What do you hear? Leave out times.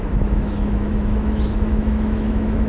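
Wind rush and road rumble on a chest-mounted action camera riding an electric moped, with a steady low hum throughout.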